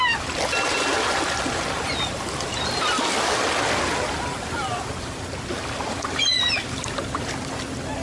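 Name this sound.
waves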